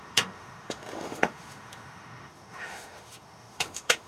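Sharp metal-on-metal knocks and clinks, about four in the first second and a half and three more near the end, from tools working the tie rod end loose on the front suspension of a 1976 GMC motorhome.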